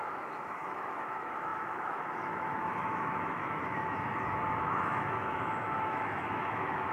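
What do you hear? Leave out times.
Airbus A330 twin-jet airliner landing: its engines give a steady whine with several held tones on the approach and flare.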